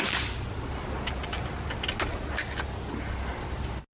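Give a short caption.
Beeman R9 spring-piston air rifle firing a pellet at a multitool on a wooden board.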